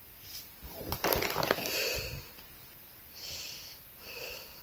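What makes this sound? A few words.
breathing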